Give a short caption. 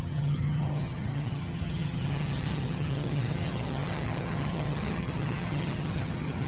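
A car engine running with a steady low hum, amid the background noise of street traffic.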